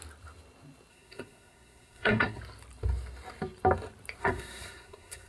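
Handling noises: a run of about five sharp knocks and clicks, starting a little over halfway in, as small objects are handled and set down on a table.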